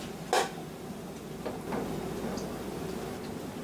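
A single sharp click about half a second in as a filled glass pint mason jar is lowered into the water-bath canner with a jar lifter, followed by faint steady noise.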